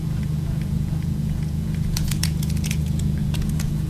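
Stylus of a Wacom Intuos Pro tablet tapping and scratching on the tablet's surface while drawing: a scatter of faint clicks, most of them between two and three seconds in, over a steady low hum.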